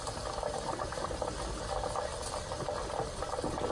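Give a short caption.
Hot oil bubbling and crackling steadily in a pan as marinated pieces deep-fry.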